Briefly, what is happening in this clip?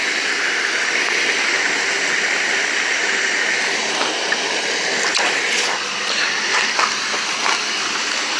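Steady outdoor night hiss, with a few short sharp clicks and knocks of handling as a small largemouth bass is let go over the pond edge.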